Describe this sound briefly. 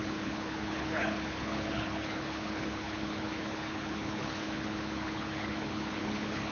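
Large drum-style floor fan running with a steady hum.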